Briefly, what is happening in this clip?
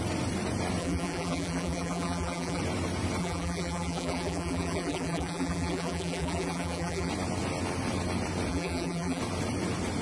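Steady, loud rushing of wind buffeting the microphone, with no pauses or changes.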